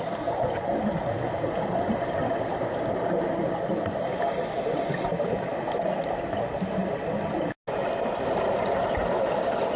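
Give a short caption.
Scuba regulator breathing heard from underwater: a short hiss as the diver inhales.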